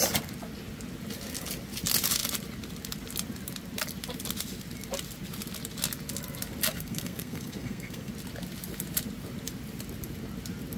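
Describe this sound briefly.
Boiled bamboo shoots being peeled by hand: soft, irregular tearing and crackling as the husk layers are stripped off, with a few louder snaps.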